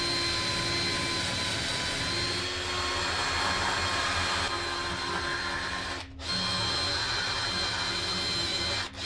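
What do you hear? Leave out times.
A power-driven wire wheel spinning against a rusty bolt and nut clamped in a vise, brushing the rust off with a steady whine.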